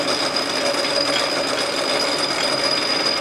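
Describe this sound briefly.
Metal lathe running under power with its chuck spinning a steel workpiece: a steady mechanical whir with a constant high whine.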